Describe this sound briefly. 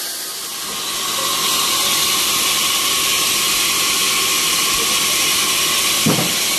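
Band sawmill sawing a teak log: a steady hissing whine from the blade.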